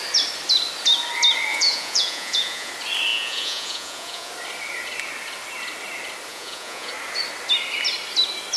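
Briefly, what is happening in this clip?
Woodland birds singing.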